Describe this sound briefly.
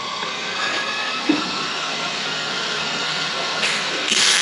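MIG welder laying down two short welds on a steel floor brace.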